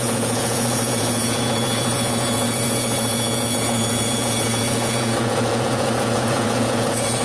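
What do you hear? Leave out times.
A few light taps and knocks as a piece of scrap wood is handled on the saw table.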